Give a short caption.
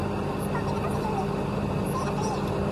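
Steady low engine and road hum of a car moving slowly through city traffic, heard from inside the cabin.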